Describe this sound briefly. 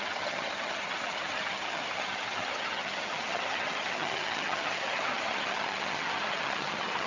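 Backyard waterfall and rocky stream: water steadily splashing and running over stones, growing louder.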